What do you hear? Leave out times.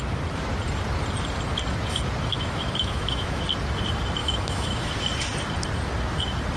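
Night-time open-air ambience.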